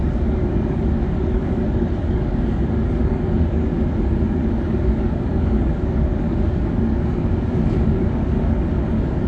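Steady low rumble and hum of a railway station's ambience, with no single event standing out.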